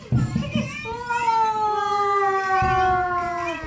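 A high voice holds one long, drawn-out exclamation for about three seconds, its pitch sliding slowly downward. It is preceded by a sudden thump near the start.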